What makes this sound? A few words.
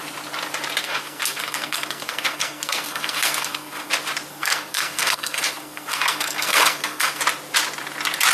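paper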